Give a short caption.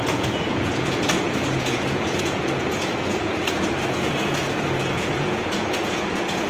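Computer keyboards clattering as several people type at once: irregular key clicks over a steady low hum.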